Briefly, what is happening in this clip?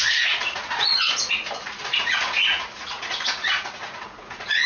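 Small pet parrots foraging in a hay-filled steel tray: irregular rustling and crinkling of hay and paper mixed with scattered chirps.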